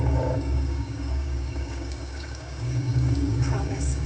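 Low rumbling growls from a gorilla over a steady deep rumble, played back from a film soundtrack. The growls are loudest near the start and again about three seconds in.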